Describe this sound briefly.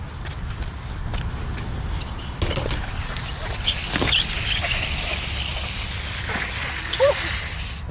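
BMX bike rolling on a concrete skatepark, its tyres making a steady low rumble, with several sharp knocks.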